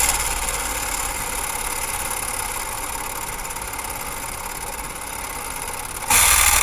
contact micd barbed wire fence - made during KODAMA residency - september 2009
france